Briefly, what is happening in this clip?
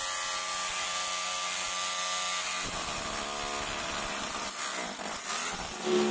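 Electric rotary hammer drill with a pointed chisel bit hammering into the solid concrete top of a pizza oven.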